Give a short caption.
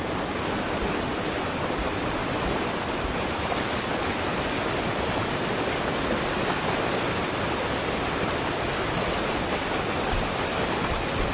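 The Big Thompson River's whitewater rapids rushing over boulders: a steady, unbroken noise of churning water.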